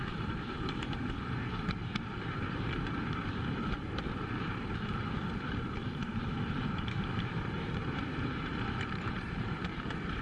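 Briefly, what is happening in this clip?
Steady rumble and rattle of a running model train's wheels and motor on the track, heard from on board the moving train, with faint scattered clicks.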